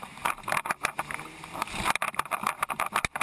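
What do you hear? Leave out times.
Stand-up jet ski running at speed, its engine pitch rising and falling, with water spray and the hull slapping on the chop.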